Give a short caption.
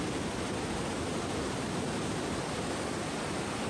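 Ocean waves breaking and washing up a sandy beach.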